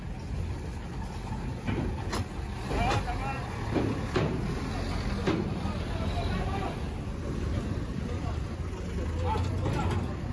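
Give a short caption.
Engines of a forklift and a pickup truck running as they drive off a ferry over its metal loading ramp.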